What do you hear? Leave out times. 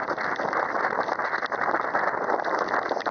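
Hurricane wind gusting hard across the microphone, a loud, dense rushing noise full of rapid crackles, with wind-driven rain and spray mixed in.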